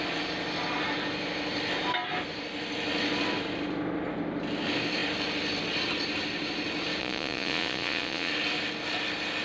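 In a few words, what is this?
machinery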